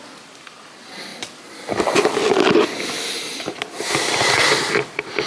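A person breathing and sniffing close to the microphone after a strenuous climb. The breathing comes in noisy stretches with small clicks and rustles of handling: one about one and a half seconds in, another about three and a half seconds in.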